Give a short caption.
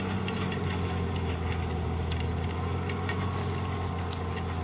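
Valtra T151 tractor's 6.6-litre six-cylinder diesel engine running steadily, slowly growing fainter.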